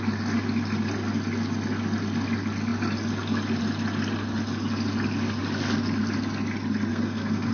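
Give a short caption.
Candy front-loading washing machine taking in water for a rinse: steady trickling of water into the drum over a constant low hum.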